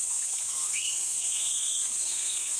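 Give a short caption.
Baby monkey giving high-pitched calls.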